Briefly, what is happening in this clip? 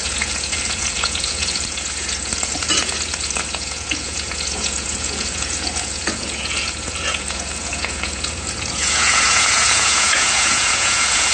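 Cumin, mustard seeds and green chillies sizzling in hot oil in a clay pot, a tempering (tadka) for dal.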